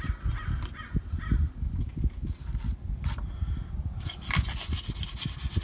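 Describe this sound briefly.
Plastic scraper scraping old gasket material off a rear differential housing's metal cover flange.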